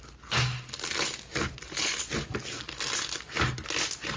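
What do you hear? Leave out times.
Hands kneading and squeezing slime, with dense, loud crackling and popping of trapped air.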